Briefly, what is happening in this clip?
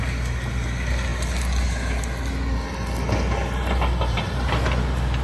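Hitachi Zaxis 120 excavator's diesel engine running steadily.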